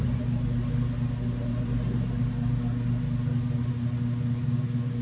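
Steady low hum of a running appliance, unchanging throughout.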